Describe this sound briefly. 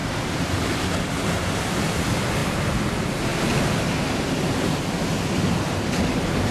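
Wind buffeting the microphone over choppy river water washing and slapping, a steady rushing noise that swells in gusts a few times.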